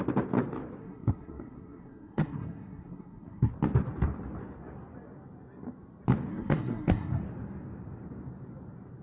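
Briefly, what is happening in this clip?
Aerial fireworks shells bursting.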